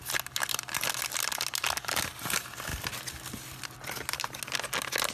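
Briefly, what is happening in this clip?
Plastic packaging crinkling and rustling as clear and white plastic bags are handled and opened by hand.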